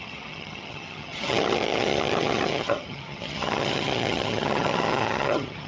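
Jack industrial sewing machine stitching a seam through saree fabric in two short runs, each with a fast, even needle clatter, the second starting shortly after the first stops.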